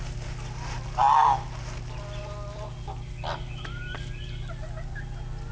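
A single short, loud goose-like honk about a second in, followed by a few fainter honking calls and a light click near the middle.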